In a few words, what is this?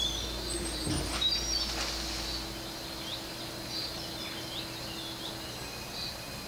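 birds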